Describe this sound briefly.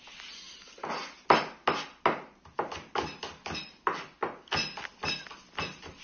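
Kitchen knife chopping garlic on a plastic cutting board.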